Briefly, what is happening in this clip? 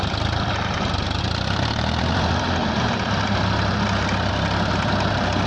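Ford 3600 tractor's three-cylinder diesel engine running steadily under load, driving a 7 ft rotavator whose blades churn through paddy stubble and soil.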